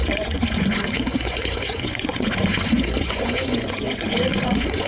Florac, Traverse du Fourniol, the fountain
Florac, France, 14 July 2011, 19:53